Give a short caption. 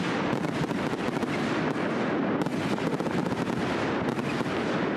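Aerial fireworks display: shells bursting high in the sky in an unbroken barrage, many loud bangs overlapping in quick succession.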